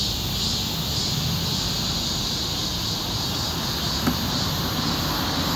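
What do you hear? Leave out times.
A steady chorus of night insects, pulsing softly, over the low rumble of a garbage truck's engine as it drives off.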